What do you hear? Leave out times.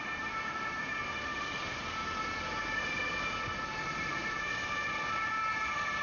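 Sirens of several unmarked police escort cars with blue lights, sounding at once at different pitches, each stepping between fixed tones rather than gliding, over the noise of the cars passing on the road.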